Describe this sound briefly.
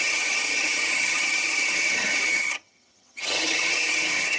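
Cordless drill boring a hole through a metal plate.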